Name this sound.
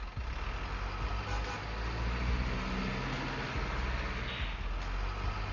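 truck engine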